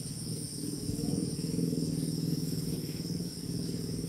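Steady high-pitched chorus of insects in the rice fields, over a low rumble.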